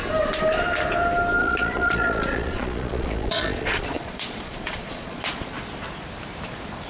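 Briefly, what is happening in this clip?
Glass jars clinking and knocking as they are filled with cooked mushrooms by hand, in frequent sharp taps. Chickens cluck in the background.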